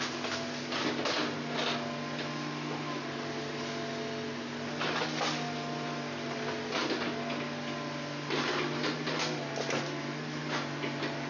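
Hitachi hydraulic excavator's diesel engine running with a steady hum, with scattered sharp clanks and knocks as the machine works and swings, several of them bunched together near the end.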